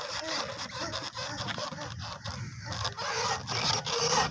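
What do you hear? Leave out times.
Hard plastic wheels of a ride-on toy horse scraping and crunching over gritty dirt as it is rocked and rolled.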